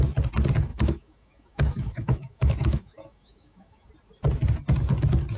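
Typing on a computer keyboard: quick runs of keystrokes, broken by two short pauses, the longer one about a second and a half past the middle, before the typing picks up again.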